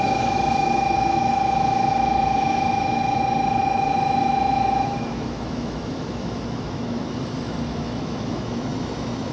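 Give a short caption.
N700 series shinkansen (7000-subseries set) pulling into the platform and slowing to a stop.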